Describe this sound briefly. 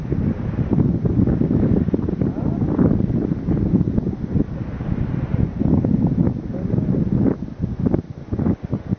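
Wind buffeting the camera microphone: a loud, gusty low rumble throughout.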